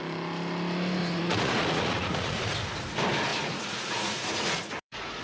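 Stunt car crash: a car engine drones as the car is launched into the air, then crashing and scraping metal as it comes down on its roof and slides, with a loud impact near the middle. After a sudden cut, the rumble of a large explosion.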